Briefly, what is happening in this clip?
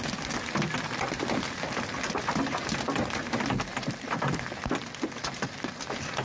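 Hailstones pelting down in a heavy hailstorm: a dense, rapid, irregular stream of hits on the road and cars over a steady rush of falling hail.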